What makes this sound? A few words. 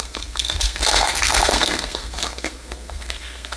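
card pack wrapper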